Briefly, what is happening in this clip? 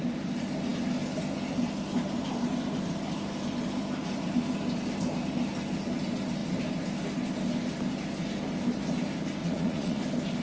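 Aquarium filter pump running, a steady hum with water trickling and bubbling.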